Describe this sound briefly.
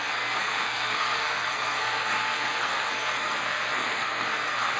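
HO-scale model freight train running past on the layout track: a steady whir of wheels and motors.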